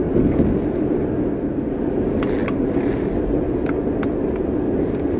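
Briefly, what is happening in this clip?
Steady road and engine rumble from inside a moving car's cabin.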